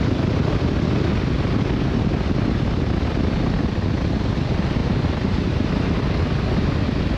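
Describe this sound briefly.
Wind buffeting the microphone of a motorcycle on the move, over the Yamaha Tracer 7's 689 cc parallel-twin engine running under way.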